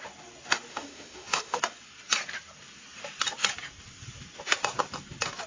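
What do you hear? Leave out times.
Metal spatula clacking and scraping against a metal wok in irregular sharp strokes as beef and kale are stir-fried, with a low sizzle underneath.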